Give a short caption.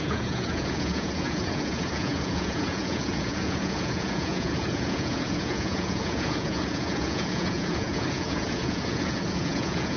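Semi-automatic toilet paper rewinding machine running at speed, a steady mechanical noise with a high whine.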